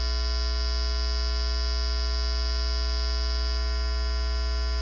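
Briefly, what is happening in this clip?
Steady electrical mains hum with a high-pitched whine from a malfunctioning audio feed, an unchanging set of tones with nothing else in it.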